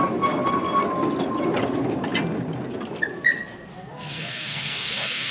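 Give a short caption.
A small narrow-gauge train runs past with a rumble and a steady high tone sounding on and off.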